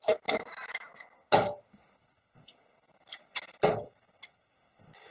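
Darts striking a Winmau Blade bristle dartboard, a series of short sharp knocks spread over a few seconds, with a few fainter clicks between them.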